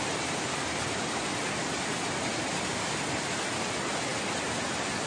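Water pouring over a low check dam and churning into the pool below: a steady, even rush of whitewater.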